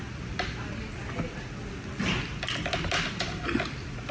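A person chewing a mouthful of French toast close to the microphone, with scattered wet clicks and smacks from the mouth, most of them bunched in the second half.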